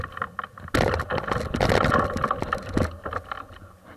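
Mountain bike tyres crunching and crackling over a gravel track as the bike rolls to a stop, loudest from about one to three seconds in.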